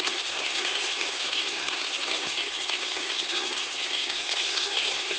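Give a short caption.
Marinated fish pieces shallow-frying in a little oil in a non-stick frying pan over a medium flame: a steady sizzle with small crackles.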